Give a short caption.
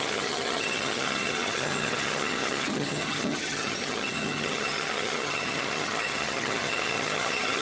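Stamping press running a progressive deep-drawing die, giving a steady machine noise.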